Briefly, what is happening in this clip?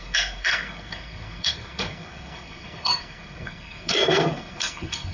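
Kitchen utensils clicking and tapping against dishes in irregular light knocks.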